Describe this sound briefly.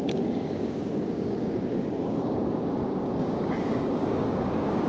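Steady low rush of wind buffeting the microphone, with ocean surf behind it. A few faint clicks and rustles come from a plastic bait bag and wire crab snares being handled.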